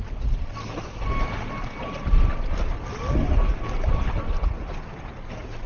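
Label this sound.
wind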